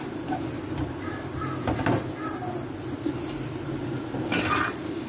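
Spatula working a paratha on an iron tawa over a steady low kitchen hum, with one sharp clack of the spatula on the tawa a little over one and a half seconds in and a short scraping rustle near the end.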